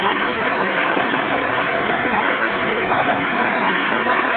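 Steady background traffic noise, a continuous even hiss and hum with a few faint short chirps.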